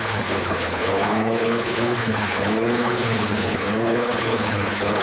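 A 1984 Datsun/Nissan pickup's engine revving again and again over a steady low drone, its pitch rising and falling about once a second. The truck's wheels are sunk in lake-bed mud and it is trying to drive free, flinging mud.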